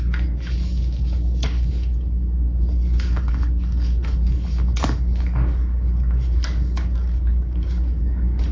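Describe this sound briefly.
A sheet of coloured paper being folded and creased by hand: scattered short, crisp rustles over a steady low hum.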